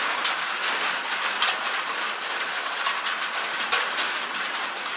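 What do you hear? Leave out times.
Steady rain: a dense, even patter of many small drops ticking, bright and hissy with almost no low rumble.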